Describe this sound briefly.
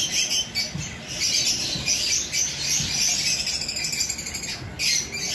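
Many small aviary birds chirping and chattering together without a break, high-pitched.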